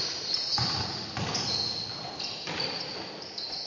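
Basketball game sounds on a gym floor: sneakers squeaking in short, high chirps again and again, and a basketball thudding on the floor a few times.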